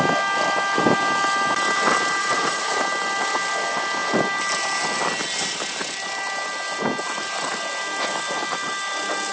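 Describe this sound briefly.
Wood lathe running with a steady whine while a gouge cuts a spinning wood-and-resin blank, the tool scraping and hissing as shavings come off.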